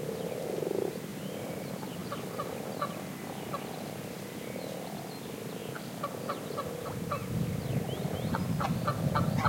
Imaging it's early in the morning about 4am in the summer. It's pitch black around you at a small pond in the middle of the forest. There is no civilization the next 5 kilometers around you. You can't see the hand in front of your eyes. Suddenly a few geese are waking up, get scared and fly away. That was such a shocking moment! O.O
Recorded with two Rode M2.